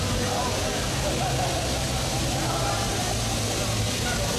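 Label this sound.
steam whistle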